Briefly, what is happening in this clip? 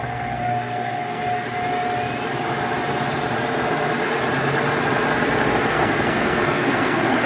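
Monarch 10EE lathe headstock and spindle running in direct belt drive, out of back gear, speeding up to about 3,500 rpm and growing steadily louder, with a faint rising whine.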